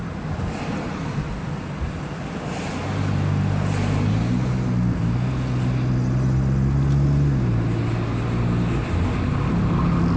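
Honda Fit Hybrid on the move with a rush of wind and road noise. About three seconds in, its engine note, through a Kakimoto aftermarket muffler, comes in and grows louder, holding a steady low hum with a couple of small steps in pitch.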